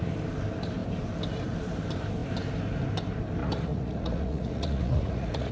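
Cooking spoon stirring and stir-frying chicken, tomatoes and spices in a karahi, clicking and scraping against the pan in an uneven rhythm, about once a second or a little faster. Under it is a faint frying sizzle and a steady low rumble.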